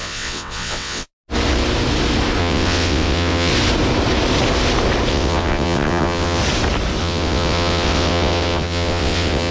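Boat running underway: a steady engine drone under heavy wind buffeting the microphone and rushing water. About a second in, a cut from a quieter stretch of wind and water to the loud running.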